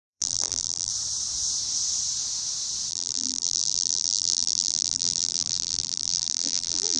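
A chorus of cicadas in the trees: one continuous, very loud, high-pitched buzzing drone that does not let up.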